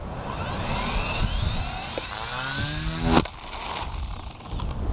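Gaui X2 electric RC helicopter spooling up on its launch pad with a rising whine, then a sharp crack about three seconds in as the rotor head comes apart. The feathering shaft shatters, which the owner blames on a slipped locking collar letting the top main-shaft bearing lift and unbalance the head. After the crack the whine drops away, and wind buffets the microphone near the end.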